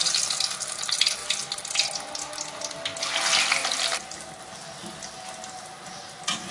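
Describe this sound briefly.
Strips of namak para dough frying in hot oil in an aluminium karahi.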